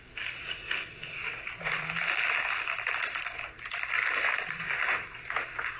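A crinkly Sun Chips bag being handled and the chips being crunched: a dense run of small crackles from about two seconds in until about five seconds in.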